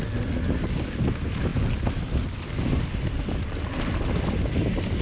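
Wind buffeting a handlebar camera's microphone over the steady rumble and rattle of a mountain bike riding across a bumpy grass course, with frequent small knocks.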